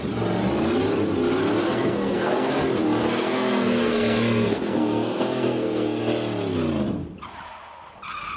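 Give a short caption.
Jeep DJ-5 postal truck's swapped Dodge 318 V8 revving hard through donuts, its pitch swinging up and down again and again, with the rear tires squealing as they spin.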